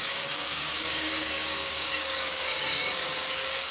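Handheld angle grinder running steadily against the steel frame of a deer stand seat, grinding the metal with a harsh, high-pitched rasp over a steady motor whine.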